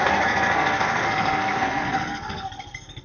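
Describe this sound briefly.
Diesel engine running, growing gradually fainter.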